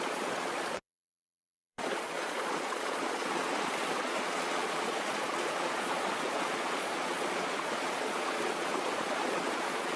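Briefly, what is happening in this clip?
Stream water rushing steadily.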